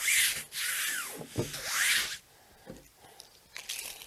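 Hands sliding and pressing over heavy canvas, smoothing a glued fold flat: several soft brushing swipes over the first two seconds or so, then only faint scuffs.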